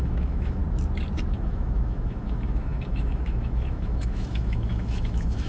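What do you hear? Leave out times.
Steady low rumble inside a parked pickup truck's cabin.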